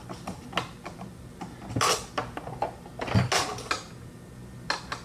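Small irregular clicks and taps of a hand screwdriver driving a truss bolt into a nylon-insert lock nut on the plastic handle bracket of an organizer case, with a couple of louder knocks about one and a half and three and a half seconds in.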